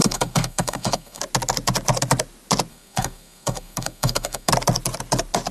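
Computer keyboard typing: a run of quick, uneven key clicks with a few short pauses.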